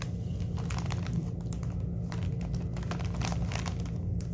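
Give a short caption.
Crinkling of a Cheetos Flamin' Hot Puffs plastic snack bag as a hand rummages inside it.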